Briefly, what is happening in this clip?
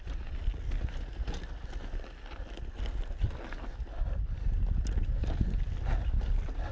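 Mountain bike riding fast down a rough dirt trail: a steady low rumble of wind and tyres on the ground, broken by frequent clatter and knocks from the bike over bumps.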